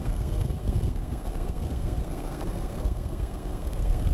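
Wind buffeting the microphone: a loud, low, fluttering rumble while dust blows across a dirt airstrip.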